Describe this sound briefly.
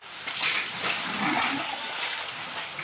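Shallow flood water inside a house splashing and sloshing, with several separate splashes as it is scooped, poured out and waded through.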